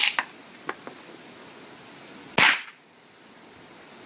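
Fort-12G 9 mm P.A.K. gas pistol firing Teren-3 gas cartridges: a sharp report about a quarter second in, two faint clicks near one second, then a louder report about two and a half seconds in. The shots are weak gas-cartridge shots that fail to cycle the slide.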